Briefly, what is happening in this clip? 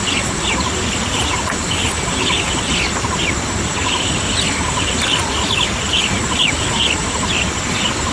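A steady, high-pitched insect drone runs throughout.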